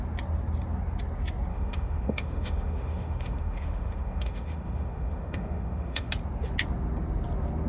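Small sharp clicks and taps of a screwdriver and plastic parts as the key illumination ring is pried off a new Kia Soul ignition lock assembly, the loudest few clicks coming about two-thirds of the way in, over a steady low hum.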